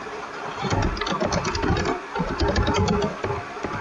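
Typing on a computer keyboard: a quick, irregular run of key clicks that starts about a second in.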